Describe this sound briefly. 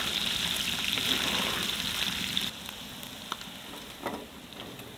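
Chunks of meat frying in a hot pan, sizzling while a wooden spatula stirs them.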